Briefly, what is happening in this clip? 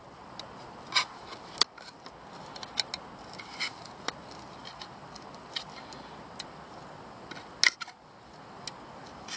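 A large knife punching into and levering open the lid of a tuna tin that has no ring pull: irregular sharp metallic clicks and taps.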